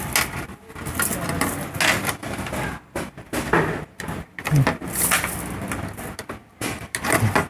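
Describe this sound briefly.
Small plastic wire connectors being pushed into their sockets on an LCD TV's main board: scattered clicks and light knocks of hands working on the metal chassis, with a few sharper ticks.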